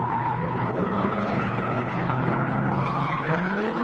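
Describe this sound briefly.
Drift cars sliding on a circuit: engines revving up and down again and again, with tyres squealing.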